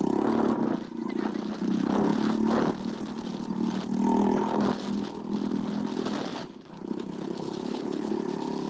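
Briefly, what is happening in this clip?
A vehicle engine running while on the move.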